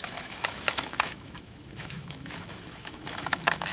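Grass and dry stems rustling and crackling right at the microphone, in two spells of quick irregular clicks: one near the start and one near the end.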